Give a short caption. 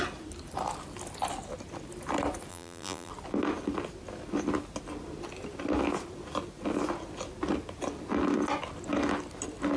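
Close-miked biting and chewing of dry chalk and clay.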